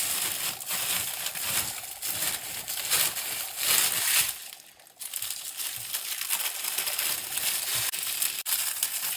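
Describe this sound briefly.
Steady crinkling and rustling of material being handled close to the microphone.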